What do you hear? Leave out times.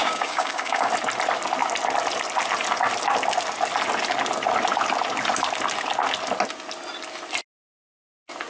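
Seaweed soup boiling hard in a stainless steel pot: a steady rush of bubbling with many quick crackling pops.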